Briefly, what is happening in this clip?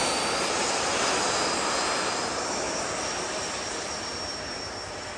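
Electric ducted fans of radio-controlled jet models at high power, a loud rushing whine with thin high-pitched fan tones. It fades as the model rolls away down the runway on its takeoff run.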